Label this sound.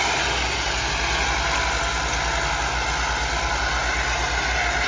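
tractor engine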